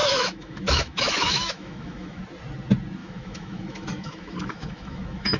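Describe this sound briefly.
Cordless drill boring into a steel square tube clamped in a vise.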